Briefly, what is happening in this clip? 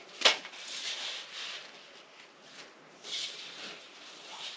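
Leafy greens rustling and crackling as they are sorted by hand over a metal tray to shake out dirt.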